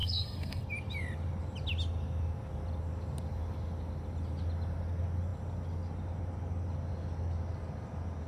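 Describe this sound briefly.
Gray catbird singing.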